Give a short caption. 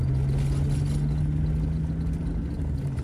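Car driving along the road.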